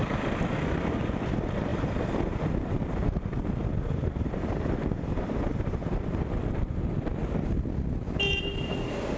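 Motorcycle running at riding speed, heard as a steady rumble mixed with wind noise, with a short horn toot about eight and a half seconds in.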